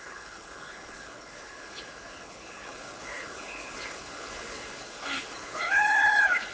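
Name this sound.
peafowl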